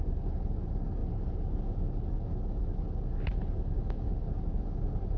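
Low steady rumble with a single sharp click about three seconds in.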